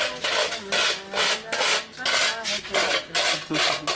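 Flat metal trowel blade scraping across a gritty concrete floor in repeated strokes, about two a second.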